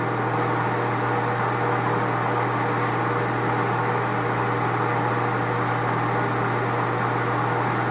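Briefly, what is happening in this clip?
Countertop microwave oven running: a steady low hum with an even whirring noise over it.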